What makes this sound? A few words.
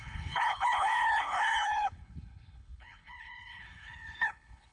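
rooster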